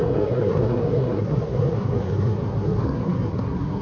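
Final chord of a slow jazz ballad on a Roland RD-150 stage piano dying away, fading out over the first second or two and leaving low room murmur.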